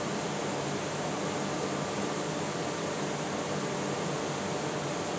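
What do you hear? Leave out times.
Electric fan blower running steadily: a loud, even rush of air with a faint steady hum in it.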